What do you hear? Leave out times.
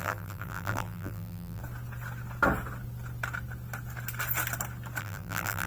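Hands handling trading-card packaging: a plastic bag crinkling and rustling.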